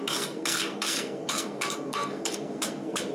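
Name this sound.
wooden block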